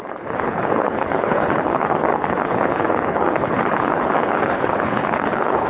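Wind rushing over a cyclist's camera microphone while riding, a steady noise with a short loud burst just after the start.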